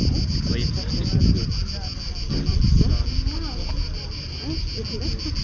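Cicadas buzzing in a high, steady chorus that pulses evenly several times a second, over low wind rumble on the microphone and faint voices in the background.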